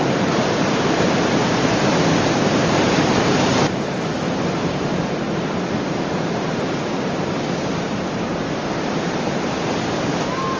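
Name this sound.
ocean surf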